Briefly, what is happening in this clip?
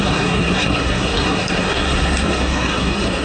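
Kittens playing on a concrete floor among wire cages.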